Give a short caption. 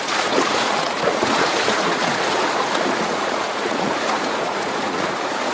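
Fast, snowmelt-swollen river rushing over rocks.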